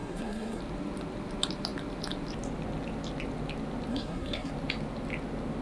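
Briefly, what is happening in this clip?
Ragdoll cat eating chunks of wet cat food from a glass bowl: soft chewing and licking with scattered small sharp clicks.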